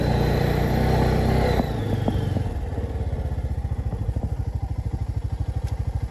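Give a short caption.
Honda TRX 500 4x4 quad's single-cylinder four-stroke engine running steadily under way on a trail.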